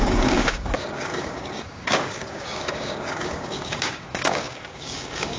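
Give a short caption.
Skateboard wheels rolling loudly over concrete pavement, broken by a few sharp clacks of the board striking the ground.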